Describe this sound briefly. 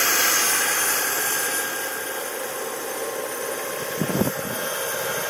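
Radio-controlled scale Lama helicopter in flight, its engine giving a steady high whine.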